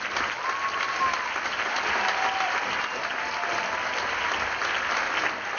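Audience applause that breaks out suddenly and carries on steadily, with a few short cheers from the crowd over it.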